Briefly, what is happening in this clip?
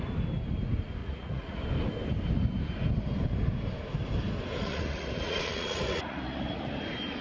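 Twin General Electric TF34 turbofan engines of a Fairchild Republic A-10 Thunderbolt II flying low past.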